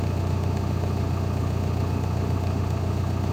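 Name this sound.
diesel engine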